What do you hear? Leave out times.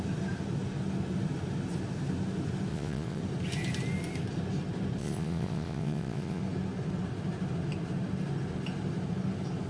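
Steady low machine hum.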